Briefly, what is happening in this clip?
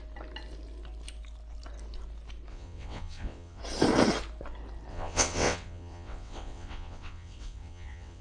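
Close-miked eating of sauce-coated noodles.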